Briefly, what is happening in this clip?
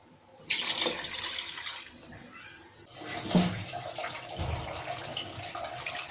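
Water being poured into a pot of browned beef curry, splashing into the hot masala in two spells.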